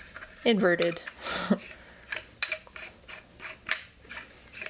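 Metal lightsaber hilt sections clicking and tapping against each other as they are handled and fitted together: a run of light, irregular clicks, a few a second.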